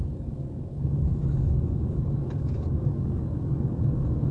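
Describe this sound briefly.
Car driving on a wet road, heard from inside the car: a steady low rumble of tyres and engine.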